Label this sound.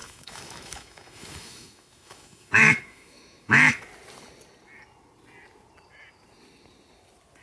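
duck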